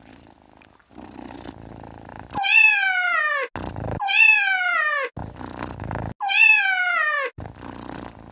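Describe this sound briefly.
Kitten meowing.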